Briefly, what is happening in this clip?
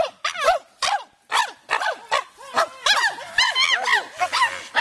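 A group of chimpanzees calling loudly.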